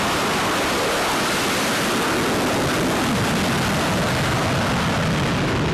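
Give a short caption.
Twin jet engines of a US Navy F/A-18 at full power during a night catapult launch from a carrier deck: a loud, steady rush of jet noise.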